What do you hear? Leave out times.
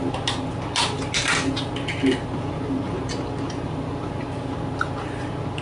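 Tableware knocking and clicking on a dinner table during a meal.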